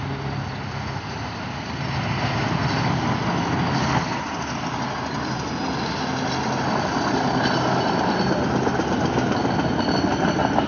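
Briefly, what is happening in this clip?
Hi-rail pickup truck running along the railroad track, its tires and steel guide wheels rolling on the rails with the engine under it. The rumble grows louder as the truck comes closer and passes.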